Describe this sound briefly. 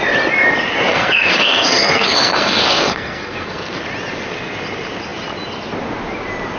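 Birds singing short phrases over quiet outdoor ambience.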